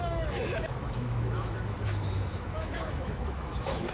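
Busy street ambience: passers-by talking in the first second, then the low, steady hum of a passing road vehicle, under a general murmur of traffic and people.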